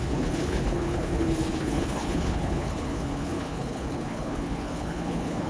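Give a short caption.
New York City subway train running through the station.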